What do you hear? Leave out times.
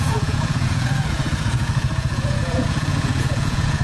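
Small motorcycle engines idling steadily, with people talking in the background.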